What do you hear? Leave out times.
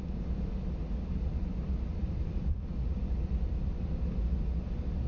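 Steady low drone of a jet airliner's engines heard from inside the passenger cabin.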